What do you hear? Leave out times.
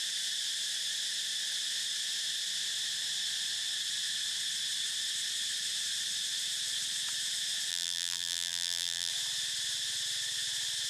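Steady chorus of forest insects: a continuous high-pitched buzz that never breaks or changes.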